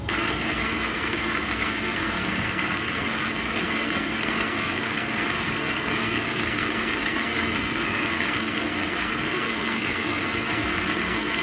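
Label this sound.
engine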